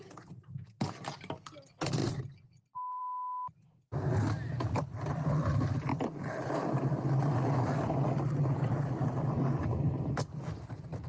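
A short steady beep, then skateboard wheels rolling over pavement with a continuous rumble, broken by a sharp crack about nine and a half seconds in.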